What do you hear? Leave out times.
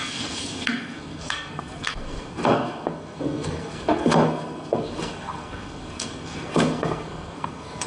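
Cleaver chopping a small fish into pieces on a round wooden chopping board.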